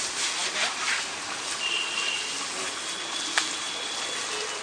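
Water running and splashing on a wet concrete floor as an elephant is bathed, with faint voices behind it. A single sharp click about three and a half seconds in.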